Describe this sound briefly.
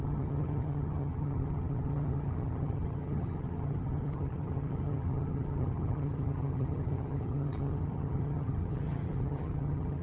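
Excursion boat's engine running steadily, a low even hum.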